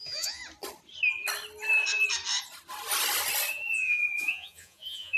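Rose-ringed parakeet (Indian ringneck) making short whistled calls and chatter, with a brief raspy call about three seconds in and a few sharp clicks.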